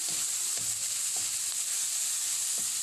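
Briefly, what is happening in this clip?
Diced carrot and onion sizzling steadily in oil in a pan while being stirred, with light, irregular scrapes and taps of the stirring utensil against the pan.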